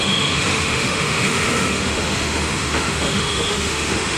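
Steady street traffic noise.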